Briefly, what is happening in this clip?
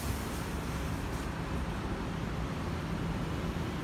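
Scania K-310 city bus with its diesel engine running, mixed with roadside traffic noise.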